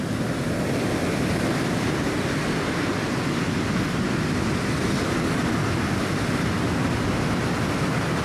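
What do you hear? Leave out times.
Ocean surf breaking and washing up the beach.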